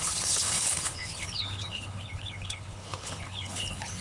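A small songbird chirping: quick runs of short, high notes that slur downward, starting about a second in and repeating to the end. A few faint knocks near the start.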